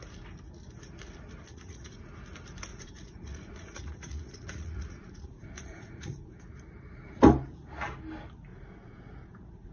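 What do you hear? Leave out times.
Small clicks, scrapes and rattles of a mini tripod table being assembled by hand: an aluminium tripod pole is screwed onto the threaded stud of a black metal base.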